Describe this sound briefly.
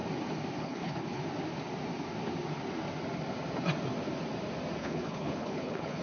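Steady low noise of a car heard from inside its cabin.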